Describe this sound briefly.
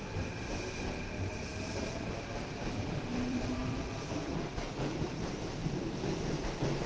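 Keikyu 1500-series six-car electric train pulling away from the platform and accelerating past, growing louder. The whine of its motors rises in pitch over the rumble and clatter of the wheels.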